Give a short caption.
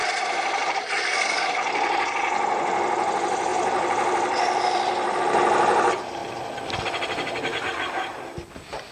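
Thin parting tool cutting into a spinning big leaf maple blank on a wood lathe.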